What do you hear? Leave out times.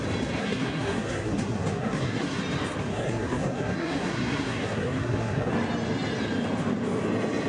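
Double-stack intermodal well cars rolling steadily past close by: a loud, continuous rumble of steel wheels on rail with irregular clicking over the rail joints.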